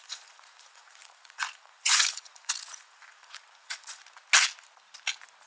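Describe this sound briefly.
Footsteps crunching at an irregular pace.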